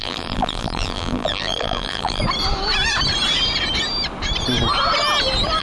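A flock of laughing gulls calling, many short cries overlapping one another throughout.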